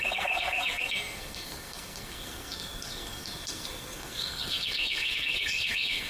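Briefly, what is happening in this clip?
Northern cardinal singing.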